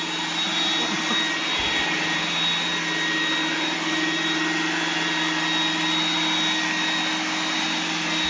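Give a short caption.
Roomba robot vacuum running with a steady whirring hum.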